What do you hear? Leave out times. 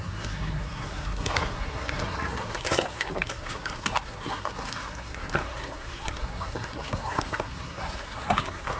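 Water splashing and trickling around a kayak, with irregular splashes throughout.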